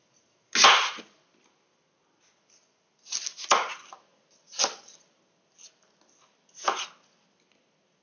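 Kitchen knife cutting apples on a chopping board: about four separate sharp cuts spread over several seconds, the loudest about half a second in.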